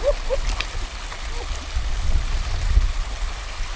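Stream water running steadily from a small waterfall, with splashing at the water's surface and a heavier low rumble from about two to three seconds in.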